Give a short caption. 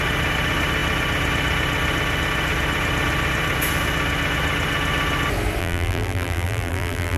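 Heavy diesel engines of a concrete transit mixer truck and a truck-mounted concrete pump running steadily.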